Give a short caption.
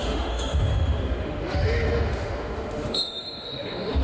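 A basketball bouncing on a hardwood gym floor during live play, with players and spectators calling out. The sound echoes in the large gym hall.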